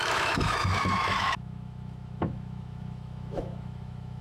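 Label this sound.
power tools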